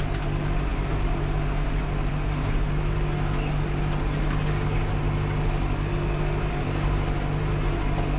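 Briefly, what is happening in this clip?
Farm tractor's diesel engine running steadily at an unchanging speed, a deep even drone.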